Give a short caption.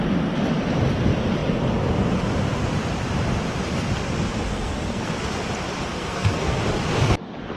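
Sea surf breaking and washing over a rocky shore: a steady rush of waves, with wind on the microphone.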